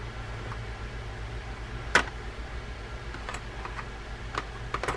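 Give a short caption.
Scattered light clicks and taps of small reel parts and hand tools being handled on a wooden workbench.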